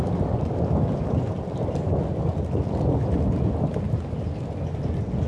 Soundscapes > Nature
Recording of rain and thunder. You can hear a moaning and purring cat that passes the microphone. (This is the long version, a shorter version exist too.) Zoom F3 Rode NTG5
animal, cat, moan, moaning, pet, purr, rain, thunder, weather